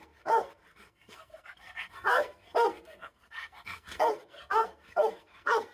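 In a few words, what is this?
dog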